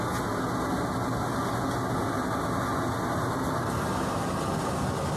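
Glory hole's burner running with a steady rushing noise while a glass bubble on a blowpipe is reheated in it.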